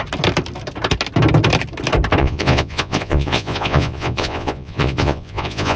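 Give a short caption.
Pea-sized to golf-ball-sized hail hitting the roof and windshield of a moving vehicle, heard from inside the cabin: a dense, irregular clatter of hard impacts that keeps on throughout.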